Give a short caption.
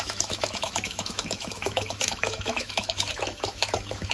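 Water poured from a bottle into a steel pot of washed basmati rice, splashing onto the rice and filling the pot.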